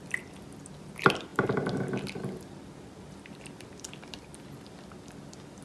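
Tomato broth poured from a glass measuring cup over food in a ceramic baking dish: a faint trickle and splash. There is a short knock about a second in, then a louder stretch of pouring for about a second.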